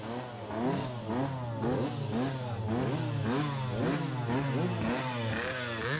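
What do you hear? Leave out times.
A pack of Tomos two-stroke mopeds racing, their engines revving hard up and down over each other, several engine notes rising and falling at once.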